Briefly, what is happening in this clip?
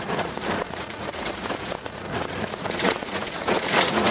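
Car engine heard from inside the cabin while driving on a snowy ice track, its pitch rising and falling with the throttle, under a dense rattling clatter of tyres and snow against the car.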